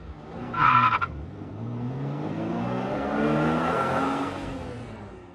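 Car tyres squeal briefly and loudly about half a second in. Then a car engine revs up, its pitch rising, and fades out toward the end.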